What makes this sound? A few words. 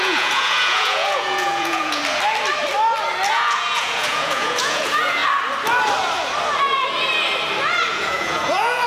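wrestling ring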